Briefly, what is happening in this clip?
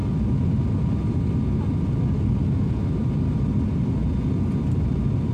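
Steady cabin drone of an ATR 72 twin-turboprop airliner in flight: a low engine and propeller rumble with a faint steady whine above it, heard from inside the passenger cabin.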